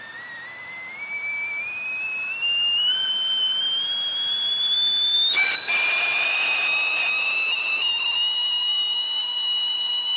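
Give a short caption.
Whistling kettle coming to the boil: a steady hiss.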